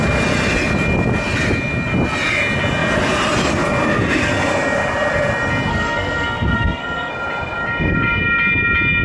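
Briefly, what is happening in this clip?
Double-stack intermodal freight train's container well cars rolling past at speed, with a rumble and a regular clatter of wheels over the rails, over a steadily ringing grade-crossing bell.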